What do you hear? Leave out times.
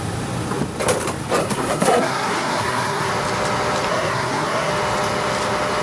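Steady engine and machinery hum for the first part.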